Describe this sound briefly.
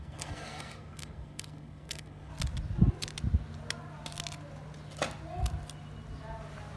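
Kitchen knife slicing fresh green chillies held in the hand.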